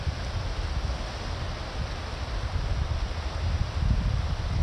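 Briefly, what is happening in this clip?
The fast-flowing Niagara River rushing past in a steady hiss of moving water, with wind gusting on the microphone in uneven low rumbles.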